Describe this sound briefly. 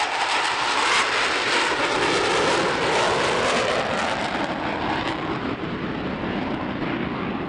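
Jet noise from a formation of four twin-engine RAAF F/A-18s flying past.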